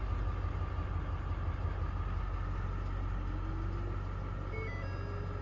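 Ford 6.7L Powerstroke V8 turbodiesel idling steadily just after a cold start, held at idle by the truck's aftertreatment-fault limp mode. A faint beep repeating about once a second starts about four and a half seconds in.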